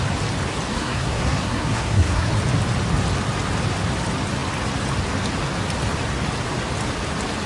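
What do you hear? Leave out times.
Steady rain hissing.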